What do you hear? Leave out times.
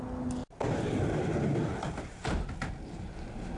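Skateboard wheels rolling on a wooden mini ramp.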